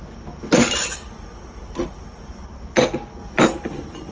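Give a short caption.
Cast metal pirks and hand tools clinking and knocking on a workbench: a dozen or so irregular sharp metal clicks and knocks.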